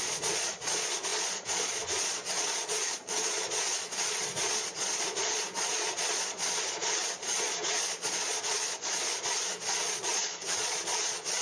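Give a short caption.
Large hand saw cutting into a block of soft Bath Stone.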